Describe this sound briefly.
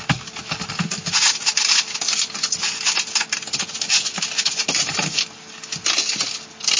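Sped-up floor-work noise: a rapid, jumbled run of clicks, scrapes and rustles from plastic underlayment membrane being unrolled and handled on a plywood subfloor, over a faint steady hum.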